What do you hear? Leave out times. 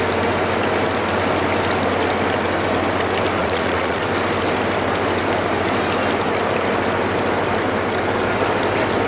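Steady low mechanical hum under a continuous rushing noise.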